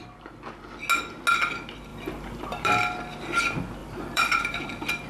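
Forks and knives clinking on plates as two people eat: several sharp clinks, each with a short ring.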